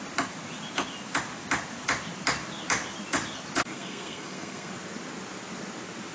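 About ten sharp strikes of a hand tool on the bamboo and wood roof framing, evenly spaced at roughly two and a half a second, stopping about four seconds in.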